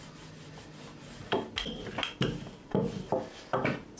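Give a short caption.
Wooden rolling pin rolling out a sheet of dough on a silicone mat.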